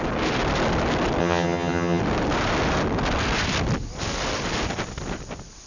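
Strong gale wind buffeting the microphone over the noise of rough surf breaking against rocks. The wind noise dips briefly about three and a half seconds in and again near the end.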